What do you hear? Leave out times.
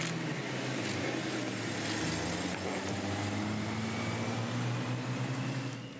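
A car's engine running and slowly rising in pitch as the car pulls away, over a steady din of outdoor noise and voices.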